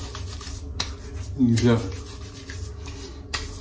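Wet hands rubbing over a bearded face, a soft steady rubbing hiss, as the face is wetted with the soap's soaking water before lathering. A brief voiced grunt sounds near the middle.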